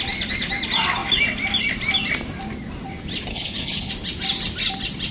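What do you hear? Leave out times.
Assorted birds chirping and calling over a steady high-pitched hiss.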